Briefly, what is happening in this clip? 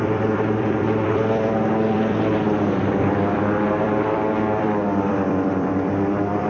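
Propeller aircraft piston engine running steadily, heard from inside a light-plane cockpit.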